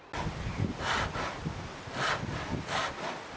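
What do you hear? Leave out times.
Disston No. 5 backsaw, its teeth filed with 6 degrees of rake and 5 degrees of fleam, cutting wood by hand.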